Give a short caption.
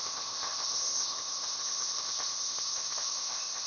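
Chorus of 13-year periodical cicadas: a steady high buzzing drone with a lower, even whine beneath it.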